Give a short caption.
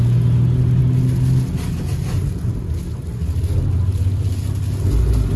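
Motor vehicle engines running close by, a low rumble that rises and falls in pitch.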